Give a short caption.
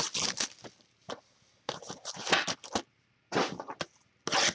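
Cellophane shrink wrap being torn off a trading-card box and crumpled, heard as irregular bursts of crinkling and tearing with short pauses. Foil card packs rustle as they are taken out of the box.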